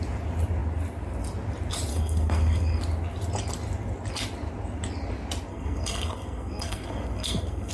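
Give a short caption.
Close-up chewing of a mouthful of rice and chicken curry eaten by hand, with many short, wet clicks and smacks of the mouth and lips.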